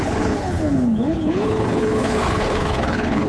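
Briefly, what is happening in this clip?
A motorcycle engine being revved hard: quick blips up and falls back.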